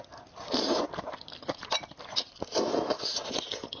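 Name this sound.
eating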